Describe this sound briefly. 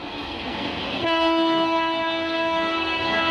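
The air horn of an electric locomotive hauling the Duronto Express sounds as the train approaches at speed.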